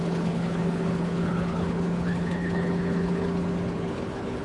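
Induction cooktop humming steadily under a pan of onions sizzling. The hum cuts out about four seconds in, and a few faint high chirps sound over the hiss.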